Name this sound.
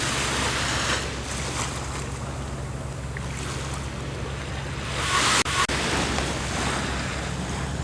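wind and waves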